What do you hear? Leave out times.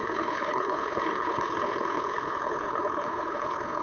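Small live-steam model steam engine running steadily at speed on about 1 bar of boiler pressure, a fast even patter of exhaust beats with steam hiss.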